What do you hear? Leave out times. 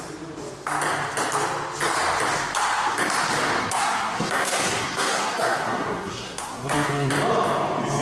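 Table tennis ball clicking back and forth off the paddles and the table in rallies, with short gaps between points.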